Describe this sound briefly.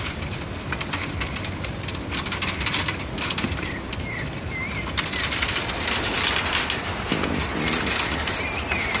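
Thin metal wire being handled and wound around a bamboo cane.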